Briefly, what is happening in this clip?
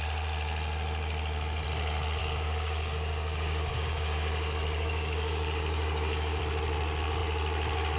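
Farm tractor's diesel engine running steadily under heavy load while pulling a plough through wet, heavy clay soil.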